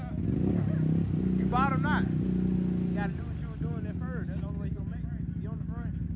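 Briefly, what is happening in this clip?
ATV engine revving hard and unevenly under heavy load as the quad spins its tyres through a deep mud hole, the pitch rising and falling with the throttle.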